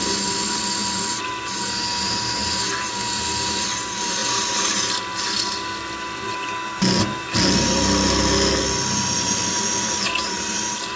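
Vertical mill spindle running with a faint steady whine while a twist drill bores through steel plate, pre-drilling the ends of a slot. A brief louder burst comes about six and a half seconds in.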